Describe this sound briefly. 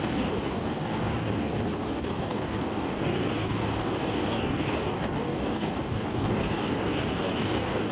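Murphy Renegade biplane in cruise flight, heard from on board: a steady engine and propeller drone under heavy rushing wind noise that does not change in level.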